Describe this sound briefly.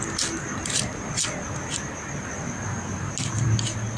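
Crickets chirring in a steady, high-pitched drone.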